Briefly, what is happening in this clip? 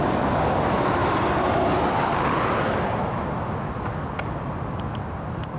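Highway traffic noise, with a car passing close by.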